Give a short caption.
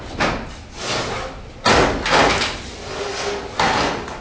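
Wooden shuttering being knocked and pried off the underside of a cast concrete slab with a hammer and bar: a quick run of sharp wooden knocks.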